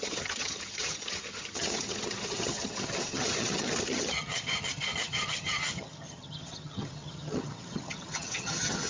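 Paper bag of Sakrete dry concrete mix rustling as it is handled and tipped, with the dry mix pouring out onto the soil in a fast, even rattle for about a second and a half midway. It goes quieter after that, with a few soft knocks.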